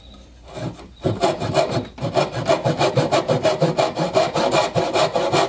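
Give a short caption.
Carcass saw (a fine-toothed backsaw) cutting dovetails in a softwood 2x6, with quick, steady back-and-forth strokes.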